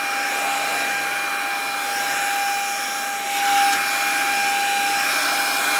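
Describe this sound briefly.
Handheld bedding vacuum cleaner running steadily with a high motor whine as it is pushed over a mattress pad and pillow.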